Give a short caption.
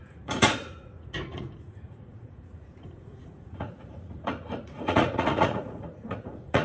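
Hard knocks and light metallic clinks as potatoes and eggs are set down into white metal wire baskets on a countertop and the baskets are handled.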